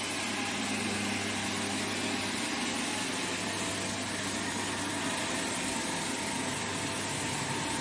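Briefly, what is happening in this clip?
Electric floor-grinding machine running steadily, its rotating stones wet-grinding a Kota marble floor: an even hiss over a low, steady motor hum.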